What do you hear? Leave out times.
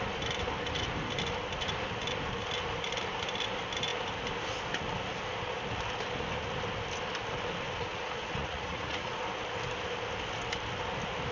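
Steady wind and road noise on a bike-mounted camera's microphone while riding in a pack of road racing bicycles.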